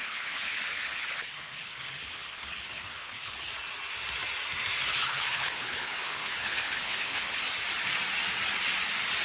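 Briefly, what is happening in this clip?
HO scale model train rolling along sectional track: the small metal wheels on the rails and joints make a steady rushing clatter.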